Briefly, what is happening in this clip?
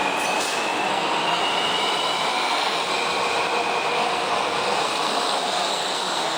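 CPTM electric multiple-unit commuter train running past along the platform, its traction motors whining in several tones that slowly rise in pitch as it accelerates, over the steady rumble of wheels on rail.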